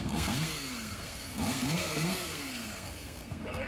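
Firefighter's two-stroke chainsaw on the garage roof, revved up hard twice, each rev rising in pitch and then winding back down, while the crew cuts through the roof to ventilate the fire.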